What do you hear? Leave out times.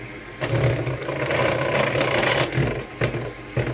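Handheld electric mixer running on a low speed, its beaters whirring through thick cake batter in a stainless steel bowl, with scattered knocks of the beaters against the bowl.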